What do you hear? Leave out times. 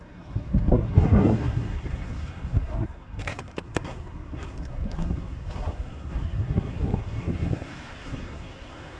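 Wind buffeting the camera microphone in a low, uneven rumble, with irregular footsteps in snow.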